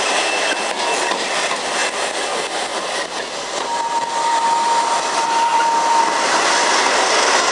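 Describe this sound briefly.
V/Line diesel-hauled passenger trains moving through the station. Steel carriage wheels click over rail joints as the carriages roll slowly past.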